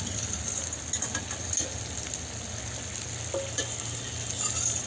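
Chicken pieces frying in oil and spice paste in a clay pot, a steady sizzle with a few sharp pops and crackles now and then.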